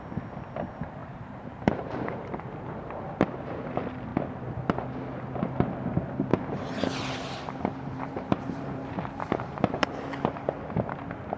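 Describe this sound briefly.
Neighbourhood consumer fireworks and firecrackers going off all around, dozens of irregular bangs and pops near and far over a continuous crackle.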